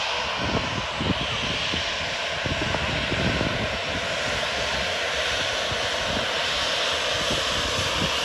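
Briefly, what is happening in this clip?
Boeing 737-800's CFM56-7B jet engines running at taxi power as the airliner rolls past: a steady whine and rush.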